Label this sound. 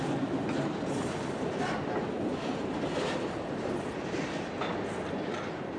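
freight train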